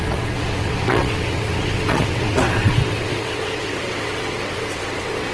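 Steady electrical or fan-like hum. Over it come five sharp knocks and clicks of hard objects being handled, between about a half and three seconds in. The first knock is the loudest.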